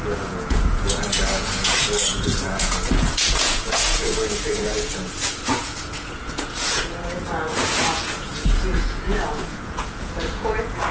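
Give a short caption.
Hands opening a cardboard trading-card box and sliding out a card in a clear plastic holder.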